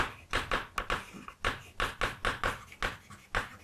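Chalk writing a word on a blackboard: a quick, irregular series of short taps and scrapes, about five a second.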